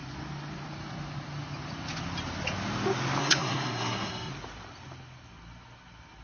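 Jeep Wrangler TJ engine working under load as it crawls up a steep rock slab. It grows louder to a peak about halfway through, then eases off. There is one sharp click near the middle.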